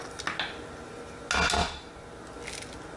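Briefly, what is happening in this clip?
Eggs being cracked and opened over a bowl.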